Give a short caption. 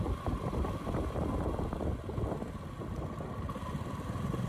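Motorcycle engine running while riding, its pitch climbing as it accelerates.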